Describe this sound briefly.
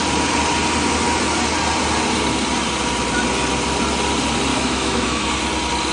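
Two diesel farm tractors, one a Massey Ferguson, running hard at full throttle under heavy load as they pull against each other in a tug-of-war, with rear tyres spinning and digging into the dirt. The engine noise is steady and loud throughout.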